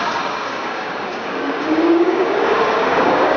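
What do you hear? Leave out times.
New York City Subway R46 train pulling out of a station.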